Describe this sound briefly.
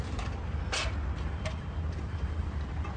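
Steady low rumble of passing road traffic, with a few sharp clicks and clinks as utensils and foil trays are handled.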